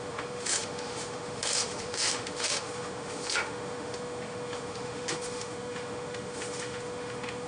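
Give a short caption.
Scattered clicks and knocks of hand tools working on a moped's metal parts while something is tightened.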